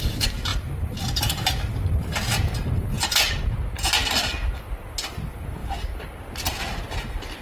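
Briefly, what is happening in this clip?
A hand pick striking stony ground, metal clinking and scraping on rocks as it breaks up the soil.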